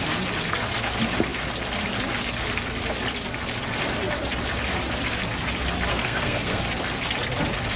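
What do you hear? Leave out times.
Hot oil in a wok deep fryer crackling and sizzling steadily as battered squid fries.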